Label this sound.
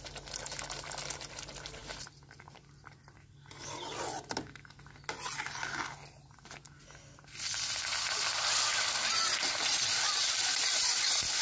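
kadhai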